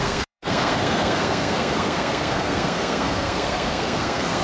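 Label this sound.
waterfall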